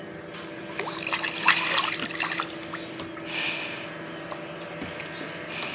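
Sea water lapping and splashing against the side of a boat, with a louder burst of splashing about one and a half seconds in, over a steady low hum.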